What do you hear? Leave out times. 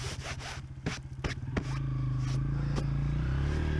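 Honda CRF230F air-cooled single-cylinder four-stroke trail bike engine running.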